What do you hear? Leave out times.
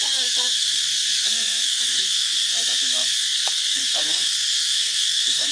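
Steady, high-pitched insect chorus droning without a break, with faint, short, wavering calls scattered beneath it.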